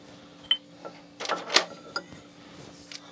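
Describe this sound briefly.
Metal clinks and knocks as a machined metal workpiece is handled on a milling machine's steel table.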